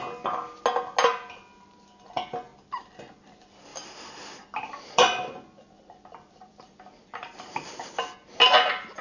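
Steel shop-crane parts and hardware clinking and knocking together as the crane is bolted together by hand: a string of separate metal clinks, some ringing briefly.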